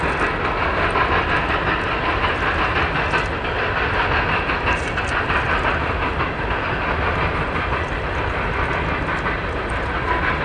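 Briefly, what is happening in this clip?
Empty coal hopper cars rolling past close by: a steady rumble and hiss of steel wheels on rail, with irregular sharp metallic clicks and squeaks from the wheels and couplers.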